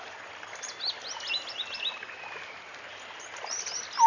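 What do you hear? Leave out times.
White-browed scimitar babblers calling.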